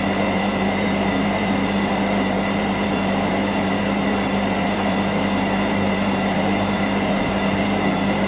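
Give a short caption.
Candy washing machine on its spin cycle, its motor whining over a steady hum.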